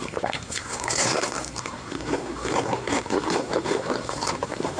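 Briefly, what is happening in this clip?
Close-miked eating of sesame-crusted pumpkin cakes: steady crunching and chewing of the crisp sesame crust, with several louder crunchy bites spread through.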